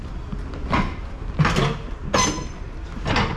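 Footsteps going down a travel trailer's aluminum entry steps: a run of heavy, clanking footfalls about three-quarters of a second apart.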